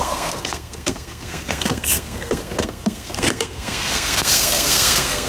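Irregular clicks and light knocks of plastic bumper push clips and the lower bumper panel being pressed back into place by hand, with rubbing and handling noise growing near the end.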